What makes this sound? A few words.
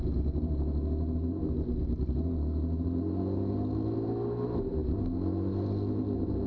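motorcycle engine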